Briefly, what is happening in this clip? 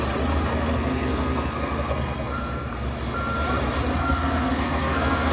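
Diesel engines of a Shantui crawler bulldozer and dump trucks working on site.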